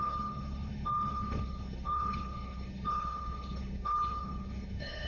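Car warning chime: a single steady tone beeping about once a second, six times, then near the end changing to a quicker, multi-note chime. Under it, the low steady hum of the Audi S5's 3.0 TFSI V6 idling just after starting.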